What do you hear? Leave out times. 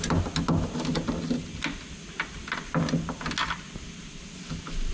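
Torx 30 driver working the bolts that hold a door mirror, with a run of short, irregular metal clicks and clinks as the bit seats and the bolts turn and come out.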